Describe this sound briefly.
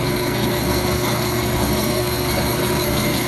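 Logan 10-inch metal lathe running with a steady motor and drive hum while a high-speed steel tool turns the outside of an aluminum workpiece.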